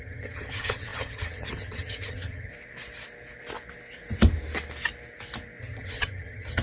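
Magic: The Gathering trading cards being flipped through by hand: a run of light, irregular card slaps and rustles, with one heavier knock a little past halfway.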